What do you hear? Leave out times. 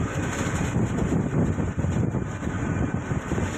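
Steady, loud rumble of a fishing trawler's engine under way, mixed with wind and the wash of a rough sea.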